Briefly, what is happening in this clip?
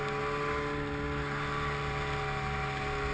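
Snowmobile engine running steadily under throttle.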